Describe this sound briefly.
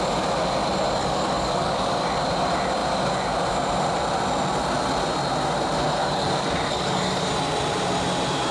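Airliner jet engines running: a steady rush.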